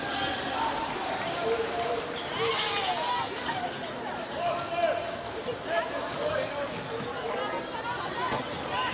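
Players shouting and calling to each other across an open-air football pitch during play, some calls long and drawn out, over the general noise of the ground.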